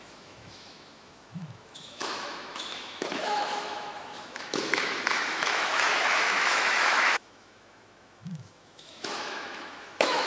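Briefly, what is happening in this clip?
Tennis match sounds: a tennis ball bounced on the court a few times, each a short low thud, sharp ball strikes, and stretches of spectator applause, the longest cutting off suddenly.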